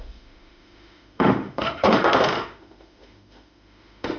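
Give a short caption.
Plastic parts of a juicer being handled and fitted together on a wooden table: irregular clatter, knocks and clicks in about six short bunches with quiet gaps between.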